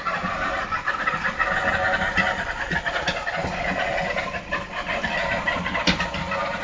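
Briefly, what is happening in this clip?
Small robots' electric gear motors whirring steadily as the robots drive, with a few faint ticks along the way.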